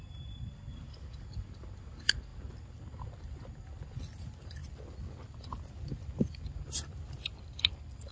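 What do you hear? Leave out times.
Scattered small clicks and crackles from a long-tailed macaque foraging on ground strewn with dry leaves, over a steady low rumble.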